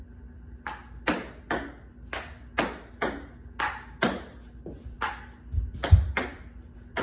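Table tennis ball in a solo rally against a wall: sharp clicks of the ball off paddle, table and wall. They start about half a second in and come about two to three a second, with a low thud among the loudest hits about five and a half seconds in.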